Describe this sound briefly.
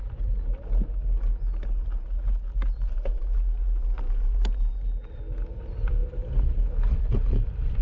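Bicycle riding on a gravel track: heavy wind rumble on the microphone, with tyres crunching over gravel and scattered clicks and rattles.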